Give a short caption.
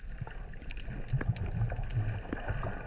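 Muffled underwater noise picked up by an action camera's housing: water rushing and sloshing, with scattered clicks and knocks throughout.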